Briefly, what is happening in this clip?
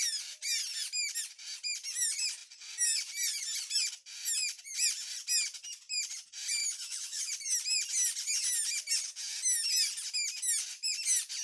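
A flock of small birds chirping and chattering in a dense, unbroken chorus of quick high chirps.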